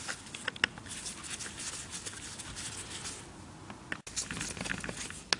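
Screwdriver working the small cover screws on a Tillotson carburetor: scratchy scraping with scattered small metal clicks.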